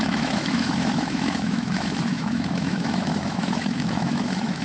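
Minn Kota Endura transom-mount electric trolling motor running steadily at raised speed, its propeller churning the water in a trash can: a steady motor hum over sloshing water, the motor loaded by the water's drag.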